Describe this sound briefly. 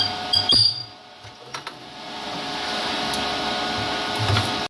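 Short metal-on-metal squeaks from the dry steel pivot of a foundry lid as the lid is swung on its post.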